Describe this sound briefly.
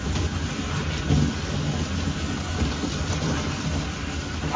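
Water spraying steadily from a handheld bath sprayer onto a wet French Bulldog's coat in a stainless steel grooming tub, an even, rain-like hiss and patter.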